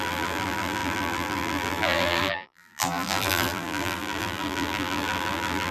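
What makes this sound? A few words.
engine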